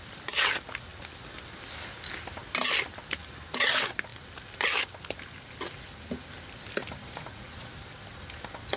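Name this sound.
wok spatula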